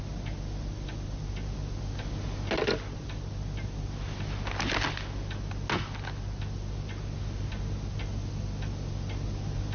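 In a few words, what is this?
clock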